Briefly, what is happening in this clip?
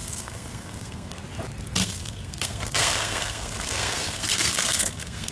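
Sharp knocks and cracks as a stick prods charred wood and charcoal in a fire pit.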